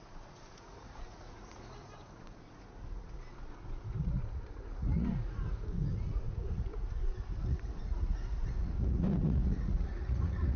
Cachoeira, BA, Brasil - Caminhada pela Antonio Carlos Magalhães
Caminhada a partir da Rua da Feira, até o Cahl. Trabalho realizado para a Disciplina de sonorização I, Marina Mapurunga, UFRB.
Anna Paiva
Bahia, Brazil, 28 March